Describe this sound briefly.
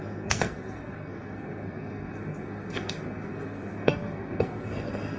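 The metal halves of a sand-casting flask being handled and fitted together, the female half going on top.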